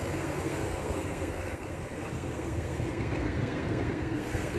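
Steady rumble of wind on the microphone and road noise from a moving bicycle, mixed with the engines of jeepneys and a bus in the traffic ahead.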